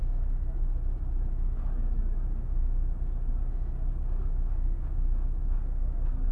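Irisbus Crossway LE 12.8M low-entry city bus running, a steady low rumble.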